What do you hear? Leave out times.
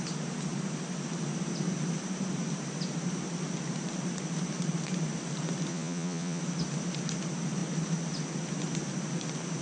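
Woodland ambience: a steady hiss with a constant high-pitched whine over it and a scattered few faint ticks.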